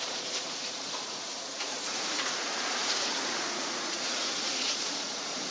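Soft rustling and crackling of a thin plastic glove and stringy jackfruit flesh as bulbs are pulled free by hand, over a steady background hiss.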